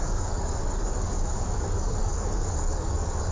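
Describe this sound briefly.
Steady hiss of air conditioning and equipment cooling fans in a parked Boeing 777-200's flight deck, over a constant low hum.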